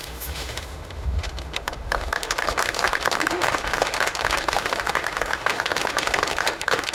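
Audience applauding, starting about one and a half seconds in, building into a steady patter of many claps and tapering off near the end.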